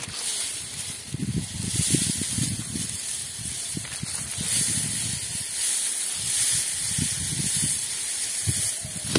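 Rustling of rice plant leaves brushed by hand and against the phone, a steady hiss with irregular low handling thuds.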